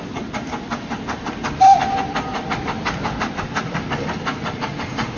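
A steam locomotive gives one short whistle blast about two seconds in. Under it runs a rapid, even clatter of about seven beats a second from the train as it moves.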